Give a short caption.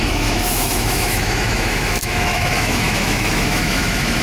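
Diesel truck engine idling steadily, a low even rumble.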